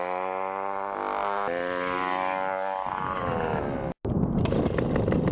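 Small gas engine of a motorized stand-up scooter running, its pitch wavering and slowly dropping. After a sudden cut about four seconds in, the scooter engine runs louder and rougher close by.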